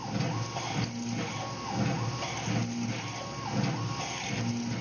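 Tormach PCNC 1100 CNC mill peck drilling with a 5/16-inch drill in sixteenth-inch pecks under flood coolant. The axis drive makes a whine that steps on and off over and over as the drill feeds in and retracts, over a steady hiss of coolant spray and the running spindle.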